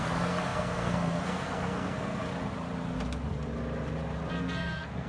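Off-road 4x4's engine running steadily under load, with a slowly drifting pitch and a haze of noise over it. There is a sharp click about three seconds in, and a brief high-pitched tone about four and a half seconds in.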